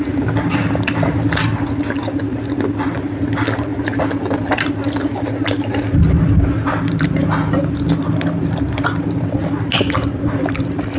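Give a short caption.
Close-up mukbang eating sounds: a man chewing mouthfuls of mutton curry and rice with wet smacks and clicks, while his fingers gather rice from a steel plate.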